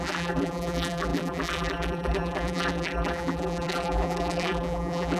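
Cardboard packaging of a new spin-on oil filter being handled and opened: scattered small clicks and crackles over a faint low steady hum.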